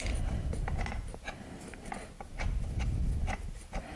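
Irregular light metallic clicks, about three a second, from a ratchet wrench and nuts being run down onto a wheel's bolts, with dull handling thumps twice.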